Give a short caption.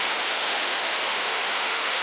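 Wind blowing through grass.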